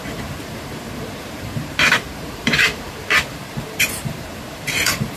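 Two metal forks scraping and clicking against a plate as a pile of noodles is mixed, in about five short strokes starting about one and a half seconds in.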